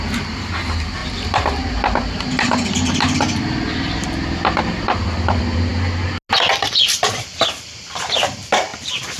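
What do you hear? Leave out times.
A small dog mouthing, chewing and pushing a red rubber toy about on dirt and gravel: irregular small clicks, scuffs and snuffles.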